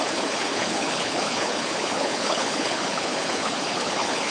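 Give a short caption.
Steady rushing of a rocky jungle stream flowing over stones, with a few faint clicks.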